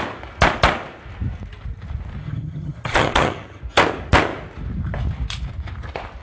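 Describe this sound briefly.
CZ 75 SP-01 pistol firing rapidly in a USPSA course of fire, about a dozen shots, mostly in quick pairs.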